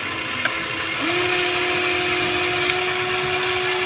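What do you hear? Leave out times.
Remote-control toy excavator's small electric motors whining as it drives on its tracks and works its arm.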